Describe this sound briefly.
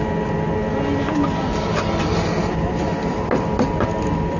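Electric drill boring through the hardened steel of a knife tang cut from an old circular saw blade, in two spells.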